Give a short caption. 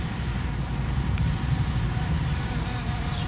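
A honeybee buzzing close by.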